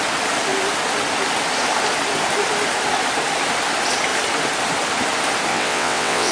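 Woodland creek water flowing: a steady, even rushing hiss.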